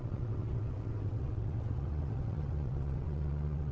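Kenworth T680 semi truck heard from inside the cab while cruising on the highway: a steady low engine drone with tyre and road noise.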